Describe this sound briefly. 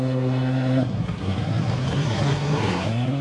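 Several demolition derby cars' engines running at once and revving up and down, their pitch rising and falling over a steady low drone.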